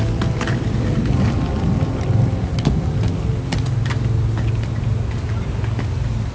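Inline skate wheels rolling over concrete paving slabs: a steady low rumble with occasional short clicks.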